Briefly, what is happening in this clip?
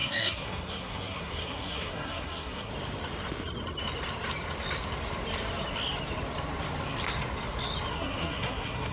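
Diesel locomotive of a loaded oil-tanker freight train approaching slowly, its engine a low steady rumble, while birds chirp repeatedly over it.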